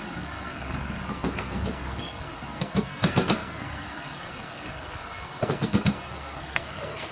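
Three short bursts of quick sharp clicks and taps as a hand tool works a white particleboard cabinet panel during flat-pack assembly, over a steady low hum.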